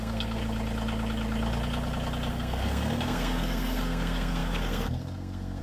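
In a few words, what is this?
tractor engine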